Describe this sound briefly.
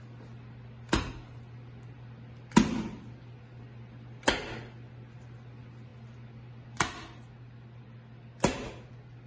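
Jalebi batter being beaten by hand in a glass bowl.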